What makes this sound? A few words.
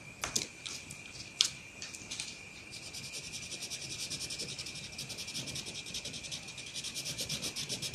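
crayon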